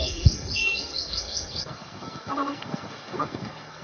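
A bird singing a quick run of about nine high, descending chirps for the first two seconds, with a single sharp tap about half a second in.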